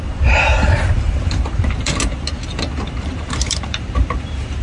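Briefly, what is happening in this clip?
Hand tools clinking and a fabric tool bag rustling as it is rummaged through, with a few light metallic clicks. A low wind rumble sits on the microphone.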